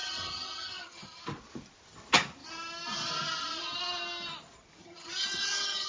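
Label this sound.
lamb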